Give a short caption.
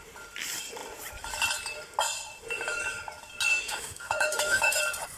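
Botalo, a collar bell on a running pointing dog, clanking in an irregular, jostling rhythm as the dog moves.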